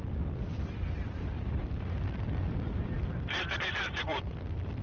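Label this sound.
rocket launch broadcast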